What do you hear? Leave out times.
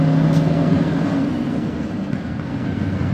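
PAZ 32054 bus's V8 engine heard from inside the cabin, with the interior rattling.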